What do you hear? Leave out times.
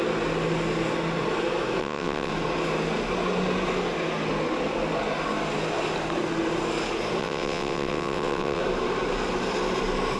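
Personal watercraft engine running hard to drive a Flyboard's water jet through its hose, with water rushing and churning around it; the engine note wavers slightly up and down as the throttle is eased and opened.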